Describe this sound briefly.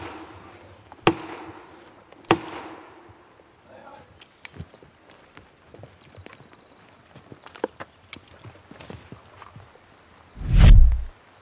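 An axe hammering plastic felling wedges into the back cut of a large spruce to tip the back-leaning tree toward the felling direction. About ten sharp strikes.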